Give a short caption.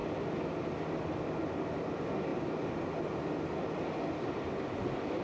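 Car engine and tyre noise heard from inside the moving car.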